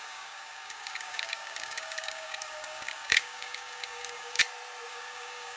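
Small metal clicks and clinks of mounting hardware being handled as an air cylinder is fitted back into its bracket, with two sharper clicks about a second apart near the middle, over a steady faint hum.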